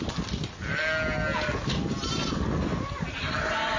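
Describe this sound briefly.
Sheep bleating: several quavering bleats.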